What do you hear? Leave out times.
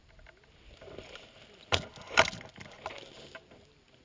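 Irregular rustling and knocking close to the microphone, camera handling and movement in dry grass, with a few sharp knocks.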